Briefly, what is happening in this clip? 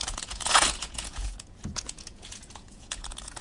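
Foil trading-card packs being torn open by hand, their wrappers crinkling, one after another.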